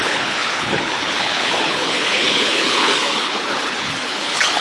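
Small sea waves breaking and washing up onto a sandy beach, a steady surf wash, with wind buffeting the microphone. A single sharp click near the end.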